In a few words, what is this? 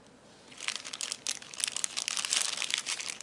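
plastic bag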